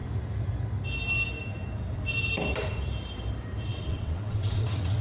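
Steady low hum of workbench equipment while a mobile CPU's pads are being cleaned. Two light clicks come about halfway through, and a short scraping hiss near the end.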